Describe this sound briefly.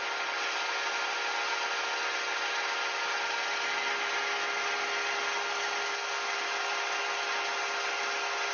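Holzmann ED750FD metal lathe running steadily with a long steel shotgun barrel spinning in it: a constant motor whine under a rough rubbing hiss from a flat abrasive tool held against the turning barrel to polish it.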